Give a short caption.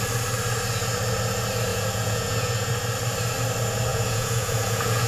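Fishing boat's engine idling steadily with a deep hum, over a faint wavering whine.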